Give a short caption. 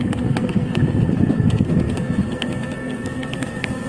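Running noise of a small vehicle being ridden along a wet road: a steady hum with a thin high whine and rapid light rattling ticks.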